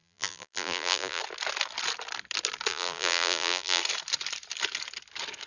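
Plastic snack packet crinkling and tearing as it is opened by hand: a dense, steady crackle that begins about half a second in.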